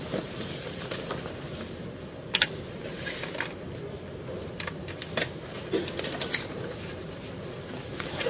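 A backpack being handled and rummaged through: fabric rustling and several sharp clicks and knocks as things inside are moved, over a steady low room hum.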